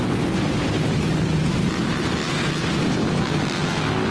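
A pack of motorcycles riding past on a city street, engines running loud and steady.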